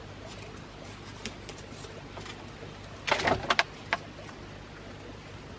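A brief clatter of sharp knocks and a short scrape about three seconds in, as the burning sticks used to light the candle are handled and set down, over faint scattered ticks and quiet forest ambience.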